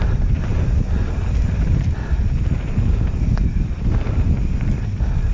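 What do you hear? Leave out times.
Wind buffeting the camera microphone as a mountain bike descends a dirt trail at speed, with a steady low rumble from the tyres and a few light knocks and rattles over bumps.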